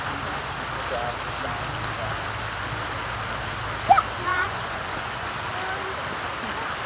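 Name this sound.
children's voices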